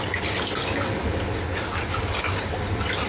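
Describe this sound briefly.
Napa cabbage leaves being washed by hand in a stainless-steel sink of water: irregular splashes and drips as the leaves are swished and lifted out, over a steady low hum.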